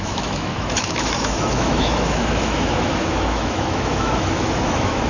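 Steady outdoor rumble and hiss like road traffic, swelling for a few seconds, with a few sharp clicks about a second in.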